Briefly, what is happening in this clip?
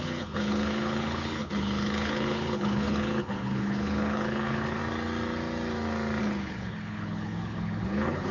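A car engine is held at high revs while the car does donuts, with tyre noise under it. The revs drop and climb back several times.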